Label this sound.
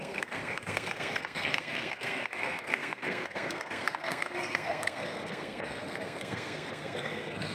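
table tennis ball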